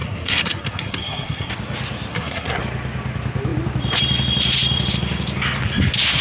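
A vehicle engine running steadily at idle, stopping about six seconds in, with a few short clicks and scrapes over it.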